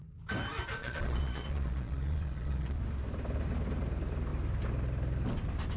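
A motorboat underway: its engine running at speed with the rush of water and wind, starting suddenly about half a second in. A brief high steady tone is heard near the start.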